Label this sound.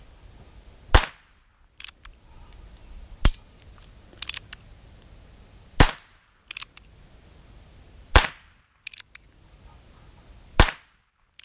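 revolver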